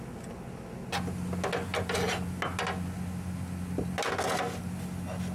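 Scattered sharp clicks and light metallic knocks of handling, a handful of them in two groups with a last one near the end, over a steady low hum that starts about half a second in.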